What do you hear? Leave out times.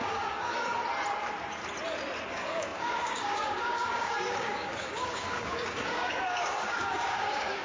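Basketball game sound in an arena: a basketball dribbled on the hardwood court amid steady crowd chatter and players' voices.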